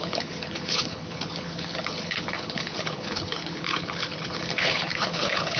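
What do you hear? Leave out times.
Dry white clay lumps crumbling between bare hands, with irregular small crunches and crackles as crumbs and powder patter down into a basin of clay dust.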